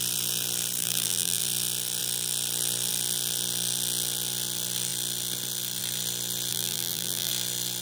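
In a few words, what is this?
TIG welder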